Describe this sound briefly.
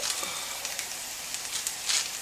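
Sliced garlic and a cayenne chili frying in a little oil in a small pan: a steady sizzle with scattered crackles, a few of them louder.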